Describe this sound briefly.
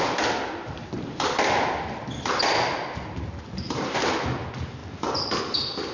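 Squash rally.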